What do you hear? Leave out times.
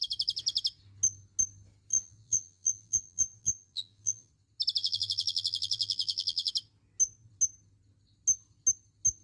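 Van Hasselt's sunbird (kolibri ninja) singing.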